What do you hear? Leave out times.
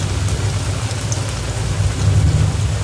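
Slices of alu vadi (colocasia-leaf rolls) deep-frying in hot oil in a kadhai: a steady sizzle and bubbling with scattered crackles, over a low rumble.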